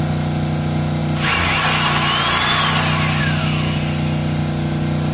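Handheld power drill driving a fastener into the truck wall. Its motor whine rises and then falls over about two and a half seconds, starting about one and a half seconds in. A steady low hum runs underneath.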